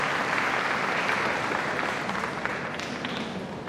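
Audience applauding, loudest about a second in and slowly fading away.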